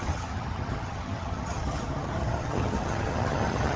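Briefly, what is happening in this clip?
Road traffic on a city street.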